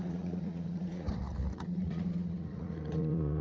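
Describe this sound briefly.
A jon boat's outboard motor running under way.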